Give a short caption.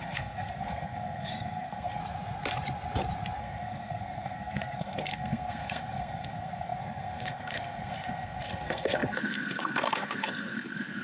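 Glossy photo prints and card being handled and shuffled.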